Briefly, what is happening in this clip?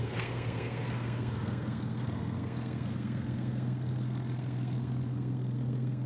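Bristol Blenheim Mk I's twin Bristol Mercury nine-cylinder radial engines on a display pass. The engine note builds as the aircraft comes in, falls in pitch as it goes by, and settles into a steady low drone as it flies away.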